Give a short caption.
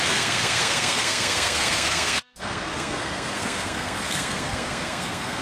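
Mountain stream rushing over a small rocky cascade, a steady loud hiss of water.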